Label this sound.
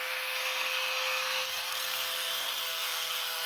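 angle grinder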